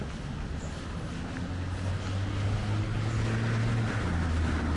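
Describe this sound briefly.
A motor vehicle driving past.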